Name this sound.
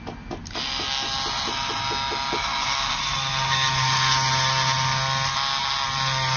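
oscillating multi-tool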